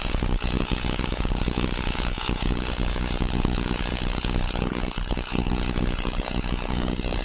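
AC TIG welding arc on aluminium: a steady buzz with irregular crackling, held without a break.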